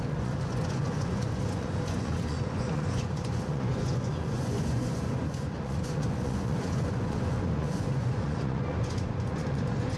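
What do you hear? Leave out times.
Las Vegas Monorail car standing at a station platform.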